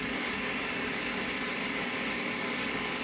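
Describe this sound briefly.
Gas furnace's draft inducer fan running with a steady whir while the hot-surface igniter heats up before burner ignition.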